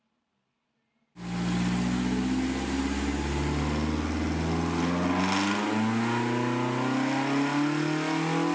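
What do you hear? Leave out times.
Toyota 4A-GE twin-cam four-cylinder with individual throttle bodies making a full-throttle dyno pull.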